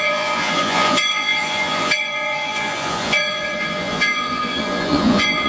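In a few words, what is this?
steam locomotive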